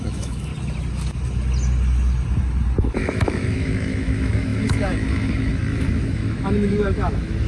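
A basketball bouncing on a concrete court: three sharp bounces, two close together about two and a half seconds in and a third about a second and a half later.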